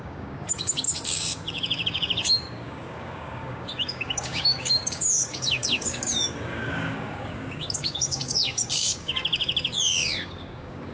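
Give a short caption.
European goldfinch singing.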